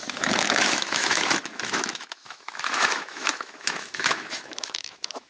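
A large bag of dry cat food crinkling and rustling as it is gripped and lifted out of a cardboard box. The noise is loudest in the first two seconds, then comes in shorter bursts.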